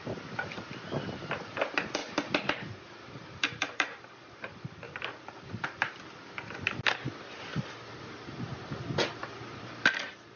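Hardwood boards knocking and clattering on a wooden workbench, with sharp taps of a claw hammer on the wood. There is a quick run of taps about one and a half to two and a half seconds in, then scattered single knocks, the loudest near the end.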